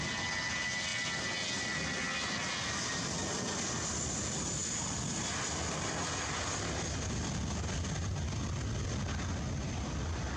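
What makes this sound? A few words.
jet airliner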